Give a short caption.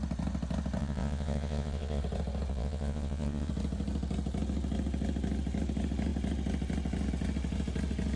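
Harley-Davidson FXR's 110 cubic inch Twin Cam V-twin engine idling steadily.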